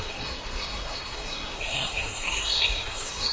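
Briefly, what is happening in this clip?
Nature ambience.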